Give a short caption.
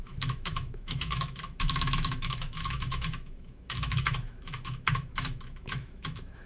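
Typing on a computer keyboard: clusters of quick keystrokes with short pauses between them as a command is typed.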